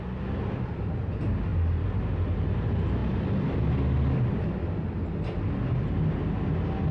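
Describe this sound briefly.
Low rumble of a moving vehicle heard from inside.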